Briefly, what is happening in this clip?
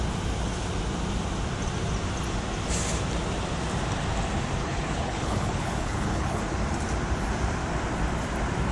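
Steady street traffic noise: a constant low rumble with no breaks.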